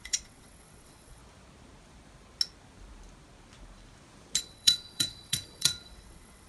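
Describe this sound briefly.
Small steel engine parts clinking on a workbench: a few separate sharp clicks.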